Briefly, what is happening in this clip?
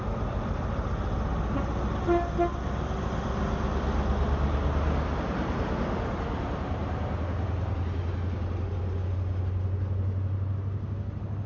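High Speed Train measurement train with class 43 diesel power cars moving off past the platform.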